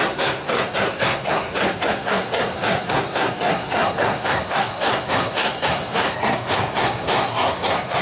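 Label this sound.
steam locomotive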